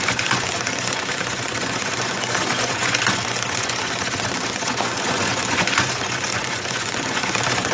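Addi Express circular knitting machine being hand-cranked: its plastic needles and cam carriage clatter steadily as they run round, with three sharper clicks evenly spaced through the run.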